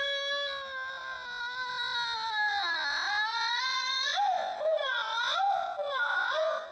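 A woman's acted crying wail, a long held note that slides slowly down in pitch, then breaks about four seconds in into short, wavering sobs that rise and fall.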